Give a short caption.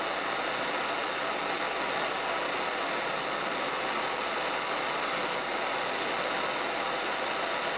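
Small propane torch burning with a steady hiss as it heats a brass fitting on a stainless steel tube for silver soldering.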